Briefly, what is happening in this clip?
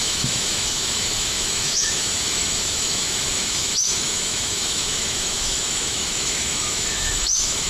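Tropical forest ambience: a steady, high insect drone.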